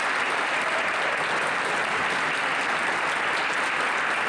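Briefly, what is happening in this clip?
Audience applauding steadily.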